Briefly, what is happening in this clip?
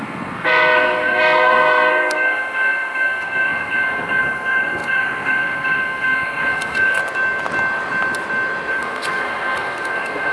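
Union Pacific maintenance-of-way locomotive's multi-chime air horn.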